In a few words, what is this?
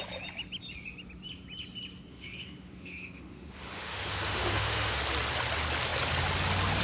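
stream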